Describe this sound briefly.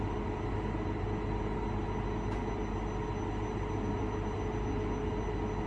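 Newag Impuls 2 electric multiple unit running between stations, heard from inside the passenger car: a steady rolling rumble of wheels on rail with a few steady electric tones above it.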